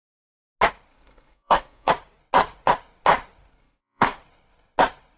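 Pen tip tapping on an interactive whiteboard screen while writing, about nine short, sharp taps at uneven intervals as each stroke touches down.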